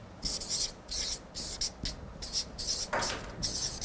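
Marker pen writing on a flipchart pad: a series of short scratchy strokes, about eight in four seconds, with a sharp tick near the end.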